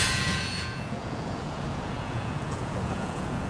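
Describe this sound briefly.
Double-stack container train rolling past: steel wheels on the rail hiss and squeal with thin high whining tones.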